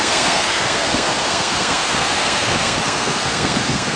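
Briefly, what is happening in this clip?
Ocean surf with wind buffeting the microphone: a steady rushing noise.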